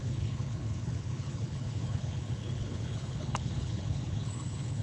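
A steady low rumble, with one short sharp click about three and a half seconds in.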